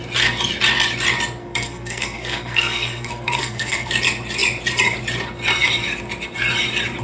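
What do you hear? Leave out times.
Metal spoon stirring a thick chocolate and cream ganache in a ceramic bowl, scraping and clinking irregularly against the bowl's sides.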